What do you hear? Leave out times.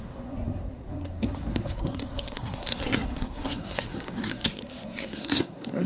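Paper mailing package being torn open by hand and its wrapping crinkled.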